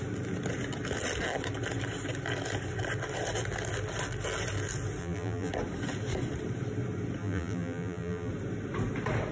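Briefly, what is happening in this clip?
Kitchen sounds.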